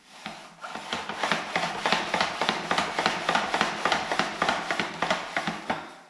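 Boilie rolling table worked back and forth by hand over sausages of bait paste, cutting and rolling them into balls: a rapid run of rubbing clicks and scrapes that starts about half a second in and stops just before the end.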